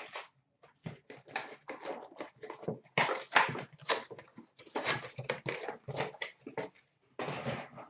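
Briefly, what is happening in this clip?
Hockey card packs being pulled from a box and torn open by hand: pack wrappers crinkling and tearing in short irregular bursts, with cards slid and shuffled between them.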